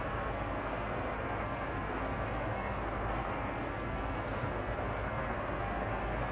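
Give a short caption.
Steady cabin noise of a Boeing 747 in flight: a constant rush of airflow and engine noise over a low rumble, unchanging throughout.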